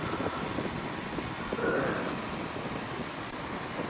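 Cockpit noise of a Piper J-3 Cub in flight: its 65-horsepower Continental A-65 four-cylinder engine and propeller running steadily under the rush of wind past the cabin, with carburetor heat just applied for the approach.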